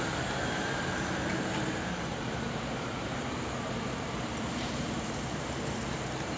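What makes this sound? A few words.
traffic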